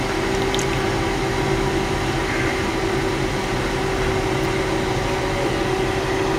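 Steady background hum with a hiss, unchanging throughout, with one faint tick about half a second in.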